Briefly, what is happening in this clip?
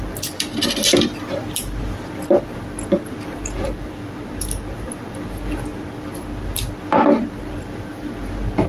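Eating sounds: chewing and mouth noises, with fingers picking at bacon on a metal tray and a ceramic rice bowl being handled. Scattered small clicks, with a few louder clatters.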